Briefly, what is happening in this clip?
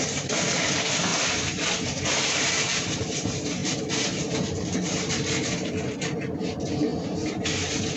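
Hand scrubbing and wiping at a gas stove burner.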